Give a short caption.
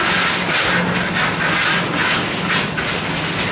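Paintbrush laying varnish onto bare pine rails.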